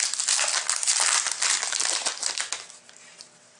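A foil trading-card pack wrapper crinkling and tearing as it is opened and pulled off the cards. It lasts about three seconds, then stops, leaving a few faint handling ticks.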